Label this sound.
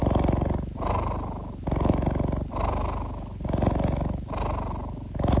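cat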